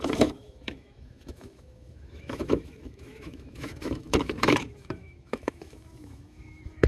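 Plastic grass-catcher bins and the metal frame of a lawn tractor's bagger being handled: several scattered knocks and rattles, the sharpest a single knock near the end.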